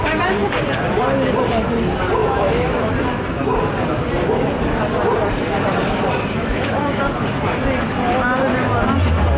Karakolhane, Kadıköy, İstanbul, Turkey - 920b Walk on Kadıköy
Binaural recording of a walk on the "calm" part of Kadıköy.
Binaural recording made with DPA 4560 on a Tascam DR 100 MK III.
İstanbul, Marmara Bölgesi, Türkiye